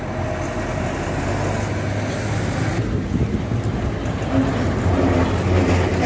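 Motor vehicle engines running with street noise, a steady low hum under an even roar; the background changes abruptly about two and a half seconds in.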